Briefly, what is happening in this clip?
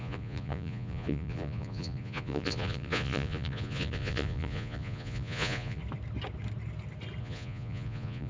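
Kittens playing on cardboard boxes: scattered light taps and scratches, with the small bell on a kitten's collar jingling now and then.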